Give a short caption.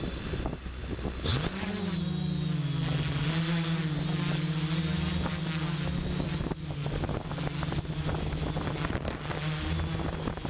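XAircraft Super X quadcopter's electric motors and propellers spinning up suddenly, heard from on board the craft.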